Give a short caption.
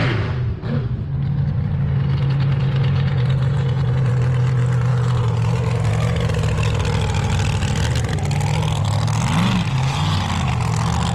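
Supercharged methanol-burning mega truck engine running loudly and revving up several times in rising sweeps.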